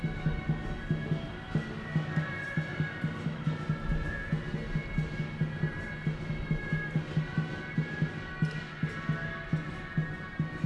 芳苑鄉芳苑村, Changhua County - In front of the temple
In front of the temple, Firecrackers, Traditional temple festivals
Zoom H6 MS